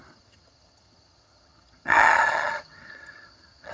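A person breathing out heavily close to the microphone about two seconds in, then a shorter breath near the end.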